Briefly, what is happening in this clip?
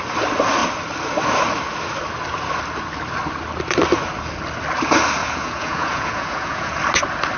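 Water rushing and splashing past the hulls of a sailing trimaran under way in a fresh breeze, with wind buffeting the microphone. A few sharp clicks stand out from the steady wash.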